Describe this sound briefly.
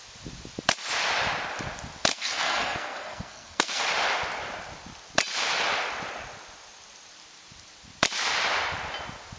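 Six shots from a TriStar Viper G2 Sport 12-gauge semi-automatic shotgun.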